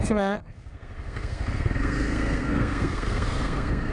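Motorcycle engine running; it drops back briefly just before a second in, then rises again and holds a steady note for the rest.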